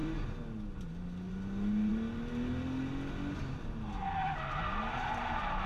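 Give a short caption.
Nissan Skyline ER34's straight-six engine revving up and down through a drift, heard from inside the cabin. The tyres squeal in two long stretches.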